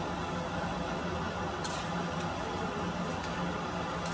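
Steady roar of a gas burner under a karahi of mutton simmering in its gravy, with two short scrapes of a metal spatula against the pan, about two seconds in and again near the end.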